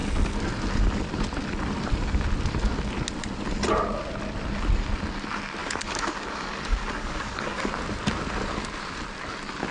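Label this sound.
wind noise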